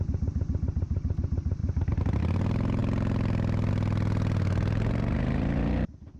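Honda Shadow motorcycle's V-twin engine idling with an even, loping chug, then revving up as the bike pulls away, its pitch rising and then holding. The engine sound drops away suddenly near the end.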